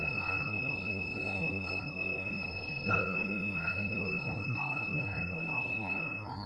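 The piezo buzzer on a thermistor and LM358 fire alarm circuit board beeps as one continuous high-pitched tone, the alarm set off by heat at the thermistor. Near the end the pitch slides down, comes back briefly and stops. A single click sounds about three seconds in.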